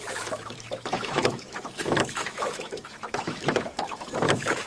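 Irregular knocks, rustles and water noises in a small rowboat, with no speech.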